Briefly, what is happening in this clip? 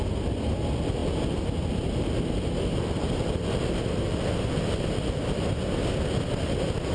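2008 Subaru Impreza 2.5i's flat-four engine running under way, under a steady, dense rush of road and wind noise.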